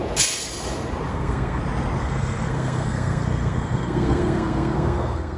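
City street traffic noise with a vehicle engine running, and a short sharp hiss about half a second in.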